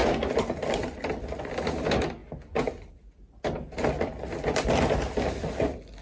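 Cloth rustling and rubbing right against a phone's microphone as a pajama top is handled, with scattered knocks and clicks. There is a short pause about three seconds in.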